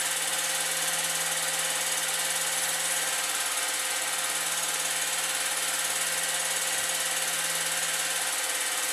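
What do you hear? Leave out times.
Old 8mm film projector running, a steady mechanical whir of its motor and film mechanism with a low hum underneath.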